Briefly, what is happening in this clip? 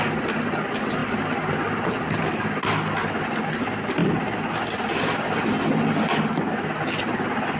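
Hands opening a cardboard shipping box, peeling packing tape and a plastic sleeve off it: scattered crackles, rustles and taps.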